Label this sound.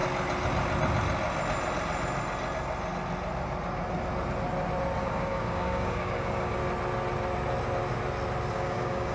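tractor engine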